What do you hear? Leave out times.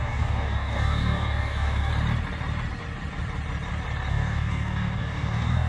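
Diesel engine of a big semi tractor pulling a loaded tanker, running loud and low as it pulls away and passes, its pitch rising and dropping several times as it works up through the gears.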